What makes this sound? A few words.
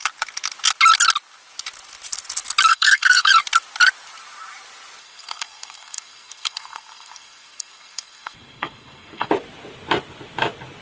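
screwdriver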